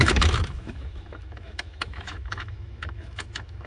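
A padlock and steel hasp on a wooden shed door clicking and rattling as a hand works the lock to open it. There is a brief louder noise just after the start and a steady low rumble underneath.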